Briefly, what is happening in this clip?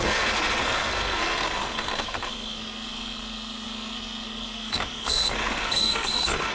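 Arrma Big Rock V3 electric RC monster truck heard from on board.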